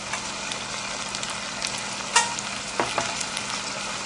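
Vegetables sizzling and crackling in a stainless steel pot on the stove, with a sharp clink about halfway through.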